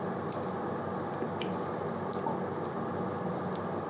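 Steady low background hum with a few faint, small clicks from handling while an e-liquid dropper bottle fills a rebuildable tank atomizer.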